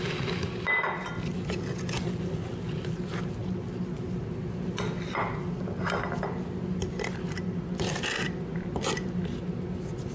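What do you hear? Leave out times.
A metal cleaver scraping minced pork across a wooden chopping board, with scattered knocks and clinks as the meat is tipped into a ceramic bowl. A steady low hum runs underneath.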